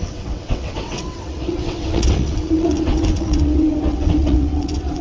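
Enoden electric train running along the track, heard from the cab: a low rumble with wheels clicking over rail joints. From about two seconds in, a steady whine joins and slowly falls in pitch.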